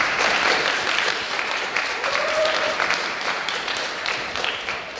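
Audience applauding, starting all at once and thinning out toward the end.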